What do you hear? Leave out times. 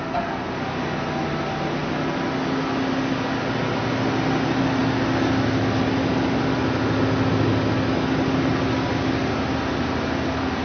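Mighty Viper VT-30GL CNC lathe running with its spindle and chuck turning: a steady whine of several tones.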